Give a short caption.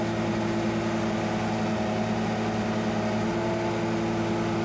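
Caterpillar diesel engine of a 1994 Tigercat 726 feller buncher running steadily while the machine is raised and lowered on its hydraulics.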